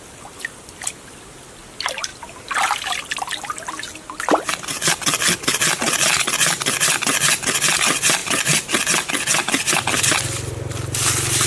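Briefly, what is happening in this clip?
Stream water splashing and sloshing in separate bursts as a person wades and reaches into it.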